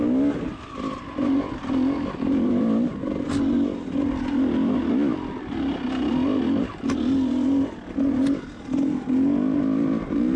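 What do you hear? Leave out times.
Dirt bike engine running under varying throttle on a rough trail, its note rising and falling with frequent brief dips in loudness.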